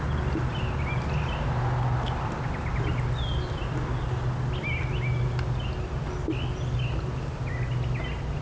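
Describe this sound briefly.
Birds chirping in short, scattered calls over a steady low hum.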